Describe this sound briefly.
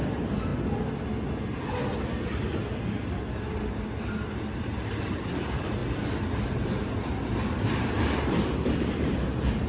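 BNSF double-stack intermodal freight train passing close by at speed: a steady, heavy rumble of the cars and wheels on the rails.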